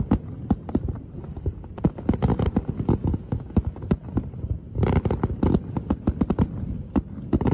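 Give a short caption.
Aerial fireworks bursting in quick succession: a steady run of bangs and crackles.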